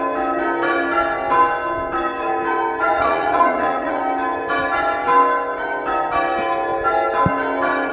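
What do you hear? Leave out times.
Church bells rung in changes: a ring of eight tower bells, most of them cast by John Warner and Sons in the 1880s, striking one after another in a steady, even rhythm with a mellow tone.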